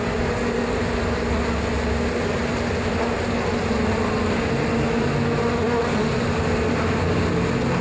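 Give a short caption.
Many honeybees buzzing together at the hive entrance: a steady, wavering hum of wingbeats.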